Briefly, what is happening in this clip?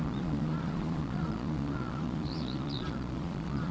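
Birds calling over and over, short arching calls with a few higher chirps among them, over a steady low hum.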